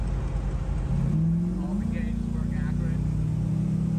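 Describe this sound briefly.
Inside the cabin of a 1967 Camaro restomod with an LS3 V8: a steady engine and road drone.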